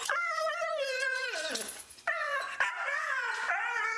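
Australian Kelpie howling and whining in excitement at the prompt of a walk. It makes two long wavering calls; the first slides steeply down in pitch about two seconds in.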